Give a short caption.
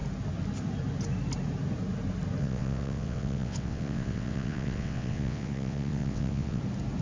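Steady low machine-like hum.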